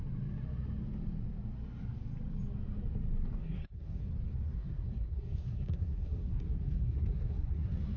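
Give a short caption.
Steady low rumble of a car driving, engine and road noise heard from inside the cabin.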